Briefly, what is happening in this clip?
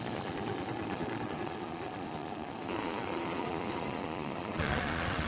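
Rushing floodwater.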